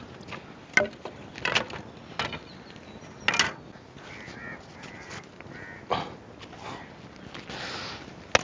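A handful of sharp, separate wooden knocks and clacks from dry firewood sticks being handled and set in a stone hearth. Between them, birds give short calls.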